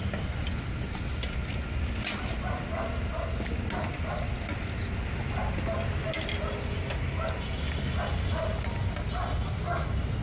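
Kofta frying in a large pot of oil over a steady low rumble, with a metal skimmer clinking against the pot about five times.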